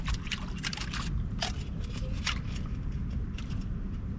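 Scattered sharp clicks and scrapes of a thin metal rod poking against rock in shallow water while probing a crab's hole, over a steady low rumble.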